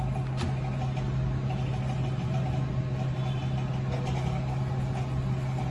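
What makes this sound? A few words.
hum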